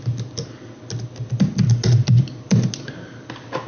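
Computer keyboard keys clicking as a word is typed: an irregular run of keystrokes, densest and loudest in the middle, thinning out near the end.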